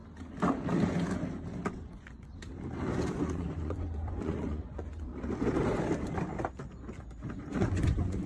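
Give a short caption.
Hard plastic wheels of a child's ride-on toy quad rolling and grinding over rough pavement, in uneven spells with a few sharp clicks.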